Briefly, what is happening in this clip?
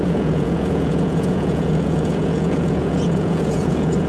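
Jet airliner in flight heard from inside the cabin: a loud, steady drone of engine and air noise with a constant low hum, unchanging throughout.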